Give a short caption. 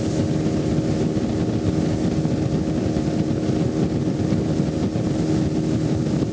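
Motorboat engine running steadily under way, a constant drone with an unchanging pitch.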